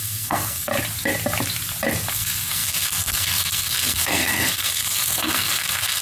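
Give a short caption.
Sliced shallots sizzling in hot oil in a wok.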